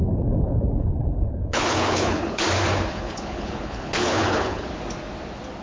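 Smith & Wesson 22A .22 LR pistol shots: a deep, muffled rumble for about two seconds, then three sharp cracks, each with a trailing tail, spread over about two and a half seconds, fading out near the end.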